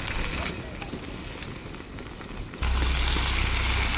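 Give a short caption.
Burger bun halves toasting face down in a greasy pan on a campfire grill, sizzling. It comes in two stretches.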